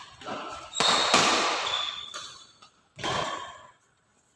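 Badminton rackets striking the shuttlecock in a doubles rally: about four sharp smacks spaced unevenly a second or two apart, each ringing on in the hall's echo.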